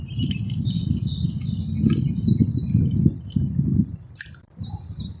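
Songbirds chirping and whistling, with a low rumbling noise on the microphone that drops away past the middle and a few sharp clicks.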